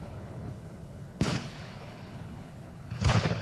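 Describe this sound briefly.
Fireworks exploding.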